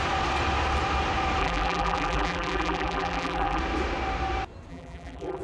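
Diesel freight train locomotives sounding a long, steady multi-note horn blast over the low rumble of engines and rolling cars. The sound cuts off abruptly about four and a half seconds in, leaving quieter background with a short faint tone near the end.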